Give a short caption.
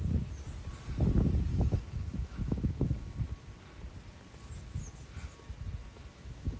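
Wind buffeting a handheld microphone outdoors.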